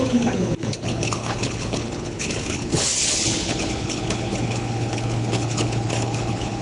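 Preform injection moulding machine running: a steady low hum, with a sharp clunk about two and a half seconds in followed by a short hiss.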